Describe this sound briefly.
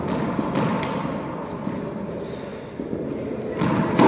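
Racquetball rally in an enclosed court: the rubber ball is struck by racquets and smacks off the walls and floor in irregular sharp hits, each ringing in the court's echo.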